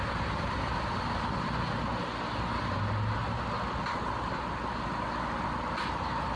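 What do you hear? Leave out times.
A steady background hum with three light clicks as a plastic helmet is handled.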